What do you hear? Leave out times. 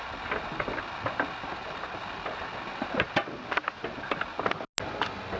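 Sheep moving about in a crowded livestock truck trailer: irregular knocks and clicks of hooves and bodies against the crate, over a steady rushing background noise.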